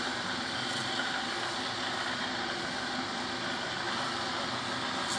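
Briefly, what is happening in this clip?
Handheld corded electric vibrating massager running steadily, its motor humming as it is pressed against and moved over a face.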